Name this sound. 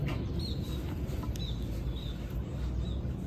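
bird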